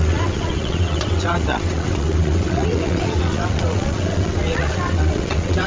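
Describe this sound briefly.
Busy roadside traffic: a steady low engine and traffic rumble with people talking.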